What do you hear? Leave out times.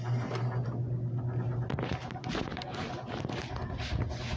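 Vornado fan's motor humming steadily.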